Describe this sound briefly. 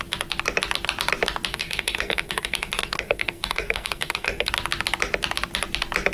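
Typing on a CIY Tester68 mechanical keyboard with an aluminium plate, PE foam and tape mod, lubed KTT Kang White v3 linear switches and Keychron double-shot OSA keycaps.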